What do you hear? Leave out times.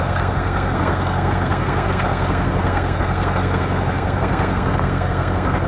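McCormick 434's 2.5-litre four-cylinder diesel engine running steadily.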